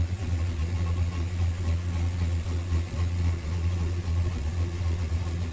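LS V8 engine idling steadily as it warms up to operating temperature, heard up close in the engine bay by the belt drive.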